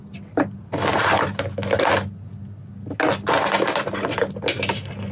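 Crinkling and rustling of packaging as hands rummage in a cardboard box and pull out a bundle of thin cable, in two spells, with a sharp clack about one and a half seconds in.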